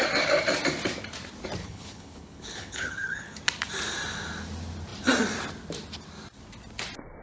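A cat scrambling in a small plastic toy football goal and its string net on a fabric sofa: bursts of rustling and scuffling, loudest at the start and again about five seconds in, with a few light knocks.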